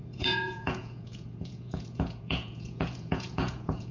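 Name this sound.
wooden spoon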